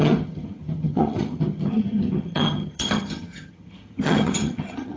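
Scattered clinks, taps and knocks of small kitchen items being handled on a wooden worktop: glass spice jars, a small metal cup and a plastic blender cup. No blender motor runs.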